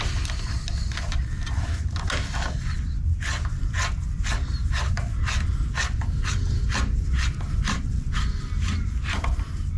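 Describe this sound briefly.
Screwdriver turning a gib adjusting screw into a lathe cross slide.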